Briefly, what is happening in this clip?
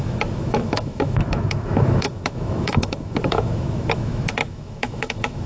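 Fireworks crackling: an irregular run of sharp pops and snaps.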